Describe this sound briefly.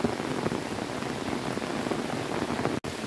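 Rain falling steadily on flooded rice paddies and the surrounding trees and grass, an even, dense hiss with no let-up.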